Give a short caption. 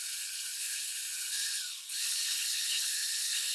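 Electric angle grinder with a wire wheel running steadily under load, brushing rust and aluminum off an old floor buffer's motor housing.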